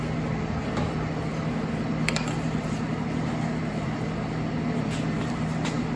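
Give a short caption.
A few light metal clicks and scrapes of a hooked seal puller being worked against the oil seal in a cast-iron PTO housing, over a steady low hum.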